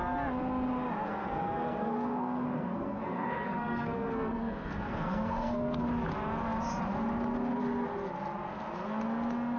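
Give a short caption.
A herd of cattle mooing and bawling continuously. Many calls at different pitches overlap without a break.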